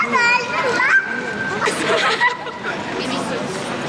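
Children's high-pitched voices and general chatter, with one child's voice rising high and clear in the first second or so.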